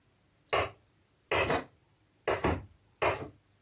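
Knife chopping boiled egg on a wooden cutting board: about five short, sharp chops, roughly one a second and unevenly spaced, a couple of them doubled.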